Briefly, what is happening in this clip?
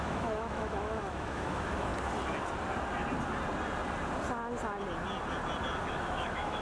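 Street ambience: several people talking at once, unintelligibly, over steady road traffic noise.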